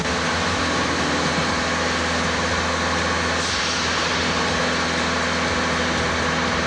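Steady road noise of cars driving on a motorway: an even hiss with a constant low hum.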